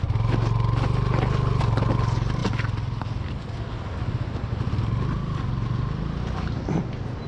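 Motorcycle engine running at low revs as the bike picks its way over a rough, rocky track, with loose stones clicking and crunching under the tyres.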